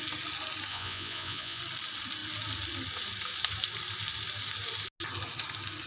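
Chopped onions with green chillies and curry leaves sizzling steadily in hot oil in a pan. The sound cuts out for an instant about four and a half seconds in.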